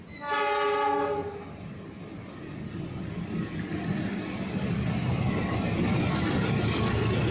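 A GE CC 206 diesel-electric locomotive sounds its horn once, a single blast of about a second. Its engine and wheels then rumble louder and louder as the train approaches and passes close by.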